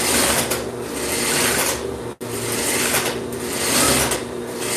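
Juki industrial straight-stitch sewing machine stitching horsehair braid onto sheer fabric in several short bursts, starting and stopping as it is fed slowly, over a steady low hum.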